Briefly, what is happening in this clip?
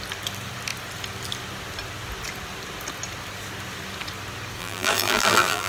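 Metal fork and bamboo skewer clicking and scraping against a clear plastic food container while food is pulled apart.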